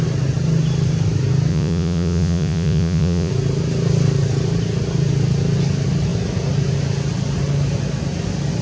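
A motor engine running steadily as a low, unbroken drone.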